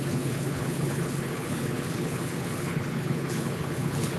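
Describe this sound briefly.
A machine's electric motor running steadily.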